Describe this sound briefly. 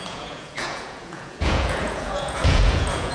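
Table tennis ball clicking off rackets and table during doubles rallies, echoing in a large sports hall, with voices and shouts from around the hall.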